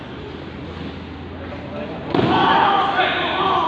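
Sparring in a karate kumite bout: a single sharp smack of a strike landing a little past halfway, followed straight away by loud shouting for the last second and a half.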